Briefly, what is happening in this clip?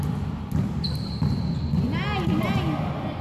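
A basketball bouncing on an indoor court at irregular intervals.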